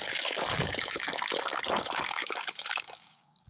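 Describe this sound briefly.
Water from a windmill-driven well pump pouring and splashing out of the outlet pipe at the well head.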